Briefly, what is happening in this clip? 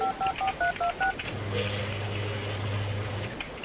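Touch-tone telephone.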